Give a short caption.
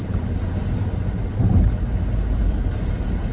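Steady low vehicle rumble.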